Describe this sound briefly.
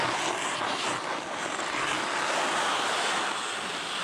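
Skis scraping and sliding across hard-packed snow, with wind noise on the microphone.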